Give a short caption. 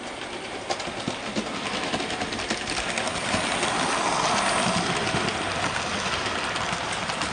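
Hornby Princess Coronation class OO gauge model steam locomotive hauling a rake of coaches along model track.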